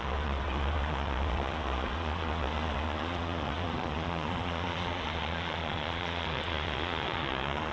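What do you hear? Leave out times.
Steady expressway traffic noise: tyres and engines of cars and trucks passing at speed, with a constant low rumble.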